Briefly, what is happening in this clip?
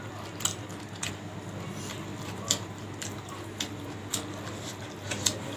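Close-up eating sounds: a person chewing and squishing rice and curry by hand, with scattered sharp wet clicks.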